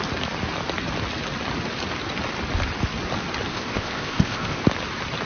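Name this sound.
rain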